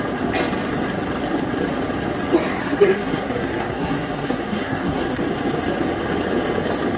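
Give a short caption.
Bottle shrink-wrap line running.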